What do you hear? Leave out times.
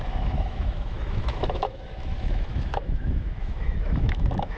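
Wind rushing over a GoPro Hero 3's microphone as a cyclocross bike is ridden fast along a dirt trail, with scattered clicks and rattles from the bike jolting over the rough ground.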